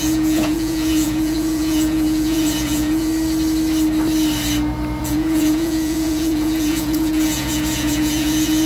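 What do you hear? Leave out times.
A double-head drilling rig runs steadily while drilling an anchor borehole. It gives off a loud, constant tone at one pitch, dipping slightly now and then, over a dense rattle.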